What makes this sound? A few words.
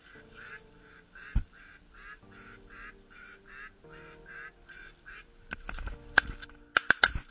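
duck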